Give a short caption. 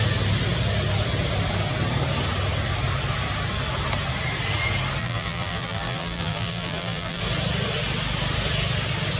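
Steady low rumbling background noise with an even hiss over it, with no distinct events.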